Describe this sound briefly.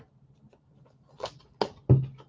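Trading cards being handled and sorted: irregular clicks and light flicks, some in quick clusters, over a faint steady low hum.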